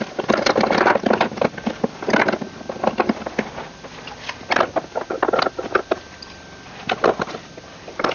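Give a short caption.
Small metal door-latch parts (racks, rods and pins) clicking and clattering against a fiberglass door as they are worked by hand.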